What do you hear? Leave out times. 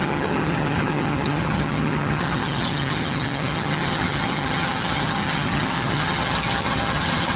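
Propeller of a homemade RC snowmobile, driven by a small Rimfire 2400 kV brushless electric motor, running steadily with a whine over a rushing hiss.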